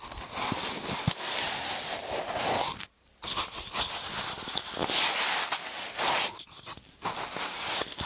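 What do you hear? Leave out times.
Kinetic sand being pressed, scooped and scraped with a white plastic cylinder.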